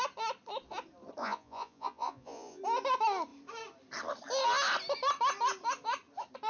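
Baby laughing hard in quick repeated bursts, with a breathier laugh a little past four seconds in.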